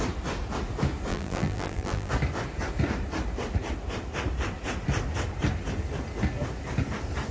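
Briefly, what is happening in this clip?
Ivatt Class 2MT No 41241, a 2-6-2 tank steam locomotive, working hard with a fast, even beat of exhaust chuffs. Under it runs the steady rumble of its coaches rolling past on the rails.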